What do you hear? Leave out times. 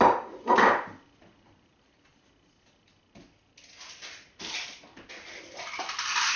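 Two knocks of a plastic bowl set down on a table.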